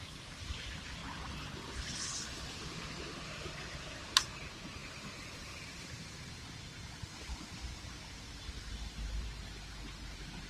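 Traffic passing on a rain-soaked road: tyres hissing through standing water as a bus goes by close at hand. A single sharp click about four seconds in is the loudest moment, and a low engine rumble swells near the end.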